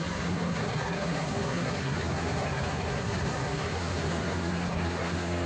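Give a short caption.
John Deere 2025R compact tractor's three-cylinder diesel engine running steadily under load, driving a Frontier GM1072 finish mower through the PTO as it cuts grass.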